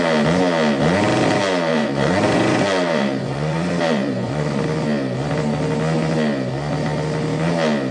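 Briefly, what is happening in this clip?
Yamaha Jupiter Z underbone's road-race-tuned 130cc four-stroke single running stationary through an aftermarket slip-on exhaust.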